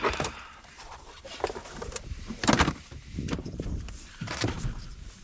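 Irregular knocks, thumps and rustling of someone moving about and handling gear in a small fibreglass boat. There is a loud knock about two and a half seconds in.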